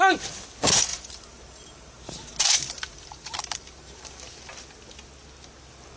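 The end of a drawn-out drill command, then two sharp cracks about a second and a half apart with a few faint clicks after, as a police squad performs salute drill.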